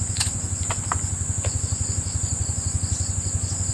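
Steady chirping of crickets or similar insects, a high trill pulsing several times a second over a low fast throbbing hum. A few light cracks and clicks in the first two seconds as tamarind pods are broken and handled over a plate.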